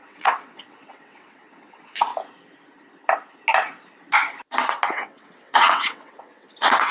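Wooden spoon stirring pumpkin pieces in coconut milk in a saucepan to dissolve coconut sugar: short wet swishes and scrapes against the pot, one or two a second, coming closer together in the second half.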